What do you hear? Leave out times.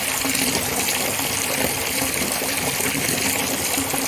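Water pouring in a steady, unbroken stream, splashing and gushing without let-up.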